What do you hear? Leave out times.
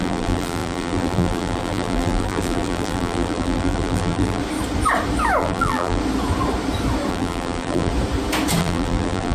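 Small dog, a Yorkipoo, whining.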